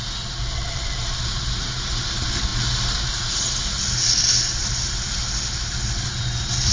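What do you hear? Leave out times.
Wind buffeting a paraglider pilot's camera microphone in flight.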